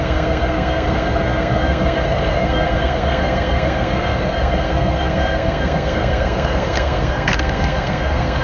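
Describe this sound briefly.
Diesel-electric freight locomotives, including an EMD GP59, running close by.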